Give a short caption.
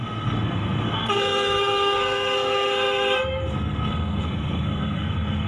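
Intercity bus's diesel engine running steadily, heard from the driver's cab.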